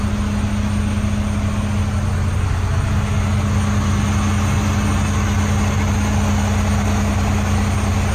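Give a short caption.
Heavy-duty diesel engine of a Freightliner FLD120 truck tractor idling with a steady low hum, heard from inside the cab.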